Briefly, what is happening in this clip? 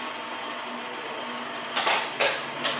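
A steady background hum.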